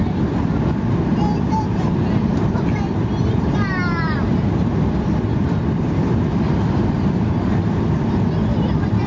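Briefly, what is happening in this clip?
Steady, loud cabin noise of a Boeing 737-8200 on final approach, heard from a window seat over the wing: engine drone and rushing air over the extended flaps, with no change in level.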